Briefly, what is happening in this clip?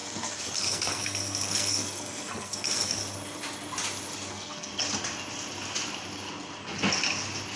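Four-side sealing packaging machine running.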